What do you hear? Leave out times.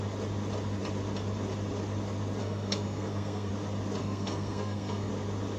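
Hot air rework station blowing steadily over a phone logic board, a constant hiss with a low electrical hum, heating the board to lift the eMMC chip. A few faint, light ticks sound here and there.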